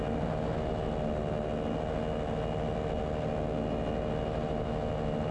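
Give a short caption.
Paramotor engine and propeller running steadily at an even cruise setting: a loud, unchanging pitched hum.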